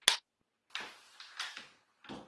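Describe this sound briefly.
Hands working the lid of a metal toolbox and pulling a cable out of it.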